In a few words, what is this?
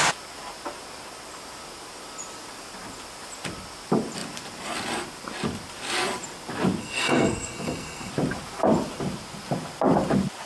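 nail gun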